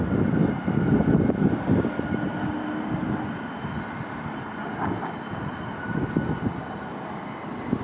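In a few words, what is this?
vehicle engine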